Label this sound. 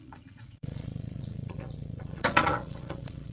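engine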